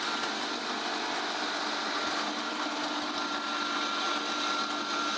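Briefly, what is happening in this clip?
Colloid mill running steadily under load as it grinds raw meat into paste, its motor and grinding head giving a loud, continuous mechanical noise with a steady whine.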